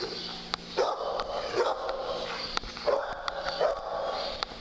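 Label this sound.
dog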